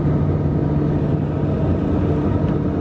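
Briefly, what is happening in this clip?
Cabin noise of a LET L-410 Turbolet in cruise: its twin Walter M601E turboprops and propellers drone steadily, with a strong low hum.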